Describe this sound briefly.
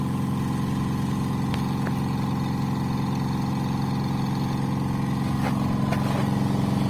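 Stanley Fatmax 6-litre, 8-bar silent air compressor running steadily under load, its motor giving an even hum as it pumps air into a skid-steer tyre through an inflator gun.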